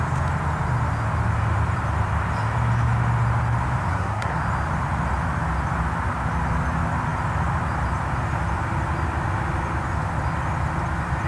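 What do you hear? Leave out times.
Steady low rumble of background noise.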